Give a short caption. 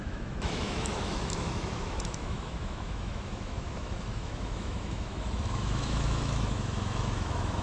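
Street traffic noise with a small motor scooter riding past.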